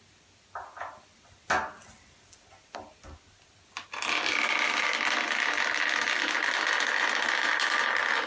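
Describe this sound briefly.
Bleed key clicking into a central-heating radiator's bleed valve.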